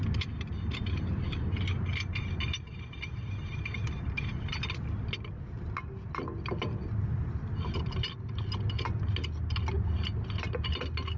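Small metal clicks and clinks as a steel C-clamp is fitted over an old brake pad against a disc brake caliper and its screw is turned by hand, with a low steady rumble underneath.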